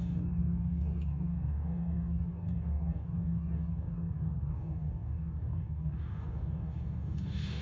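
A steady low mechanical hum, with soft breaths of a smoker drawing on and exhaling a cigar near the end.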